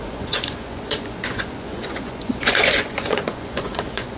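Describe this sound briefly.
Scattered clicks and taps of plastic drone propellers being handled.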